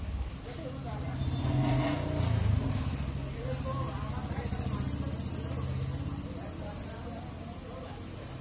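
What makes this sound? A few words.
motor vehicle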